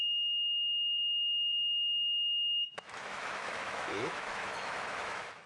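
Buzzer of a homemade continuity tester sounding one steady high-pitched beep through a 1 kΩ resistor, which shows it still detects continuity at that resistance even though its lamp stays dark; the beep cuts off suddenly about two and a half seconds in. A rushing noise follows for nearly three seconds.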